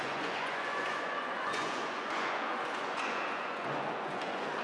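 Ice hockey play in a rink: sharp knocks and thuds of sticks and puck against the ice and boards over a steady wash of skate and arena noise.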